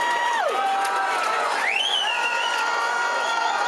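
Concert audience cheering, with long held whoops over the crowd noise. One whoop drops away in pitch under a second in, and another rises sharply about two seconds in.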